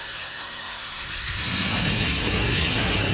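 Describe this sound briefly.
Zip-line trolley pulleys whining along a steel cable, with a thin whine that rises in pitch as the trolley picks up speed.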